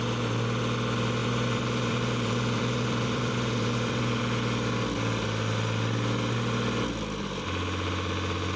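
New Holland TT55 tractor's diesel engine running hard at steady revs while the tractor is stuck in mud; the revs drop slightly about five seconds in and fall further about seven seconds in.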